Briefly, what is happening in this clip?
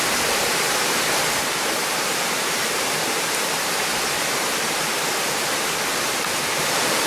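Steady rush of a shallow, rocky river running over stones and small cascades.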